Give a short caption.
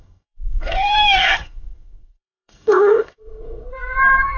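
Domestic cats meowing, one separate drawn-out meow after another with short gaps, some over a low background hum.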